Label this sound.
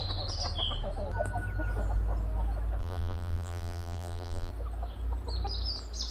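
fowl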